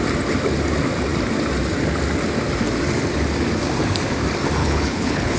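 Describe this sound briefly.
Small mountain stream running steadily, with irregular low rumbles underneath.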